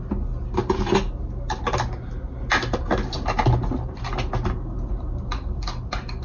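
Scattered small clicks and taps of makeup items being handled, a compact and a makeup brush picked up and set down, at an irregular pace.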